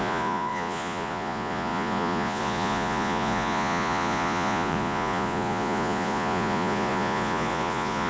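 Rosenbauer Panther 6x6 airport crash tender's diesel engine running steadily as the heavy truck pulls slowly out of the station. A brief high beep sounds just under half a second in.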